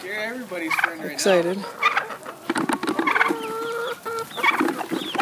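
A flock of domestic chickens clucking and calling, excited at feeding time, with turkeys gobbling among them; one longer held call comes midway.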